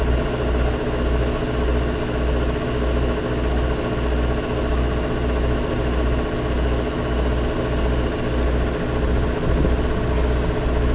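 Steady hum of a running machine, with a low throb pulsing at an even rate and a faint steady tone above it.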